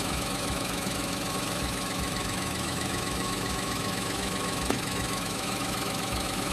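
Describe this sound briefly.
Daihatsu Sigra's engine idling steadily, heard from beneath the car.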